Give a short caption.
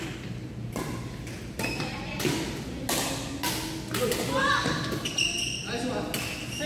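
Badminton rackets hitting a shuttlecock in a doubles rally: a string of sharp, irregular hits, echoing in a large hall. Players' voices and a steady low hum run under them.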